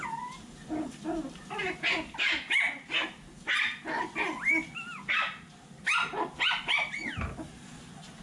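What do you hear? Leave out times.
Seven-week-old poodle puppies yipping and giving small high-pitched barks in quick runs of several calls each while they play-fight, with short pauses between the runs.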